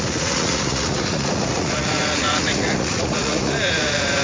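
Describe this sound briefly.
Heavy diesel truck engine running steadily close by.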